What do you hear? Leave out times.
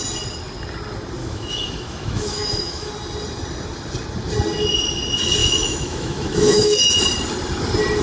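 Northern Class 158 diesel multiple unit 158849 pulling out and passing close by, its underfloor diesel engines running over a steady rumble of wheels on rail. Several brief high wheel squeals come through.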